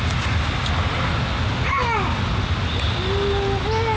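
Brief wordless vocal sounds from a voice: a short falling exclamation about halfway through and a held steady 'ooh' near the end, over a steady low background rumble.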